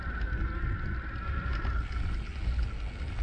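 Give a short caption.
Bicycle riding along a sandy dirt track: wind rumbling on the microphone.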